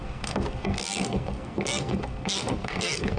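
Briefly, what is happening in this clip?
Hand ratchet with a Torx T45 bit clicking in short bursts as it is swung back and forth on a Ford Bronco tailgate hinge bolt.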